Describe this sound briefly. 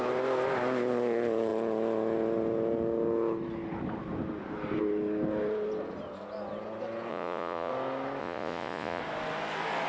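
Suzuki Swift Sport Hybrid rally cars' 1.4-litre turbocharged four-cylinder engines running hard on a tarmac stage. The engine note holds at high revs, rises and falls with the throttle, and drops sharply at gear changes through the hairpin.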